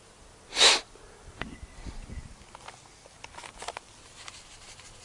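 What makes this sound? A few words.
handling noise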